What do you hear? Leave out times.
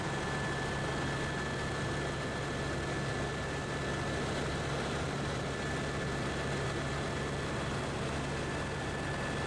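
Tour helicopter in steady cruise heard from inside the cabin: a constant drone of turbine and rotor with a steady high whine running through it.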